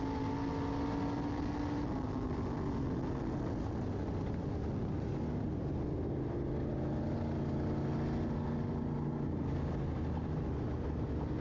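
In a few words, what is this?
race car engine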